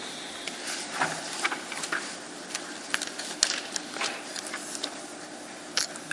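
Meeting-room room tone: a steady hiss with scattered small clicks and knocks.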